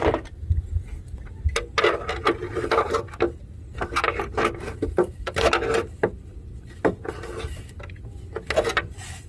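Hard plastic clicking and scraping as an engine oil filler cap and its sleeve are worked and pried off the filler neck with a screwdriver, in a string of irregular clicks and rubs. The old cap is coming off to be replaced.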